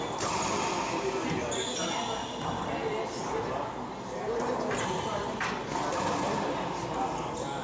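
A racquetball being struck with racquets and hitting the walls: several sharp hits a second or more apart, ringing in the enclosed court, over people's voices.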